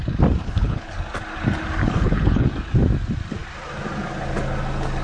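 Knocks and bumps over a low rumble inside a camper van, then a steady low engine hum that sets in about four seconds in.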